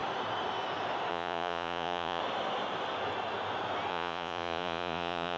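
Steady, even crowd noise from a football stadium audience.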